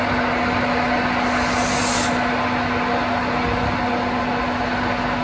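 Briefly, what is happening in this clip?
LNER Class 91 electric locomotive standing with its onboard equipment running.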